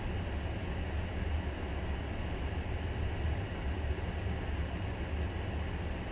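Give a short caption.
Steady low rumble inside a Boeing 777-300ER cockpit as the airliner taxis slowly to the gate after landing, with a few faint clicks.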